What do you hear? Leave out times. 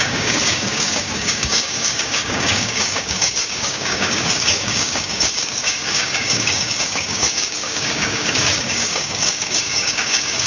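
Automatic metal broom-handle assembly machine running: a dense, continuous clatter and rapid clicking of steel tubes on the conveyors and working stations, over steady machine noise.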